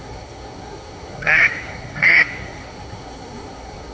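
Two short duck quacks, under a second apart, over a faint steady background hiss.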